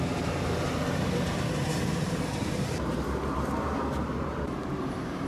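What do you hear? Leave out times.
Steady road traffic noise with a motor vehicle engine running nearby, its low hum shifting a little a few times.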